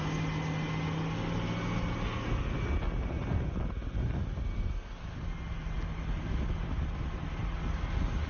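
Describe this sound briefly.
Boat engine running at speed, with wind and rushing water. The sound is loud and steady, broken by a few brief dips.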